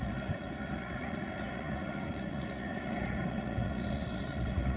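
A steady, distant engine drone holding an even pitch, over a low, uneven rumble that swells briefly near the end.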